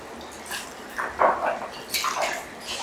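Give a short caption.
A sponge being rinsed and squeezed out by hand in a bucket of clay-clouded water at a potter's wheel: a few short, soft splashes and trickles, faint and irregular.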